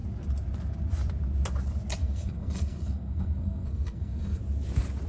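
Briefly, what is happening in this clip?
Low, steady rumble of a car's interior heard from the back seat through a phone's microphone, in heavy traffic, with scattered clicks and rustles of the phone being handled.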